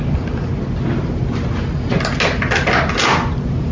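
A few short clicks and knocks, about two to three seconds in, of small hard objects being handled on a table, over a low room hum.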